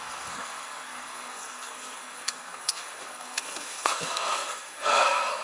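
A few faint, sharp ticks, then a short louder rustling noise near the end, over a steady faint hiss.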